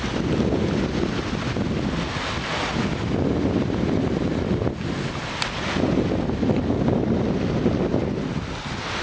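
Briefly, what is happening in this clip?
Wind blowing over the microphone.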